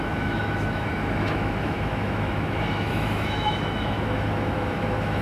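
Class 66 diesel locomotive approaching on a freight train, its two-stroke V12 engine running with a steady low drone and a few faint steady higher tones over it.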